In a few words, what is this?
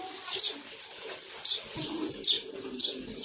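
bird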